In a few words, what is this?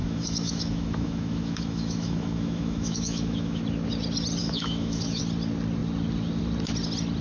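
bird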